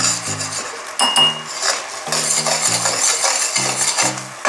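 Metal spatula stirring and scraping around a stainless-steel kadai of bubbling sugar syrup, with clinks of metal on metal. One clink rings briefly about a second in.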